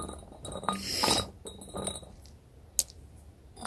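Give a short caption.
Glass bottles clinking and knocking as they are handled and set down on a hard wet surface: a scatter of separate clinks.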